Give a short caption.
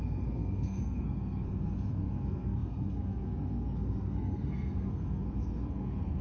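Interior running noise of a JR Yamanote Line commuter train.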